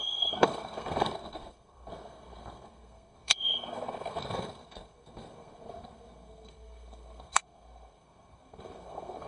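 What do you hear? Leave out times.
Downhill mountain bikes passing one at a time on a loose dirt track.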